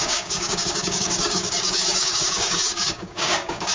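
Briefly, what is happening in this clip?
Sheet metal being sanded by hand with a sanding disc held in the fingers.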